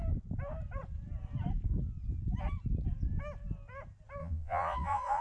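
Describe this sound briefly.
Pack of beagles baying while running a rabbit.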